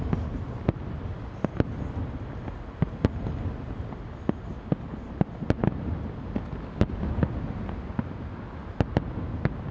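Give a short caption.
Aerial fireworks shells bursting in quick, irregular succession: many sharp bangs over a continuous low rumble.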